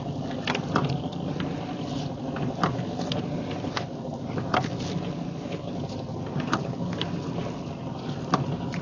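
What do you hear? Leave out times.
Steady low hum of a small fishing boat on the river.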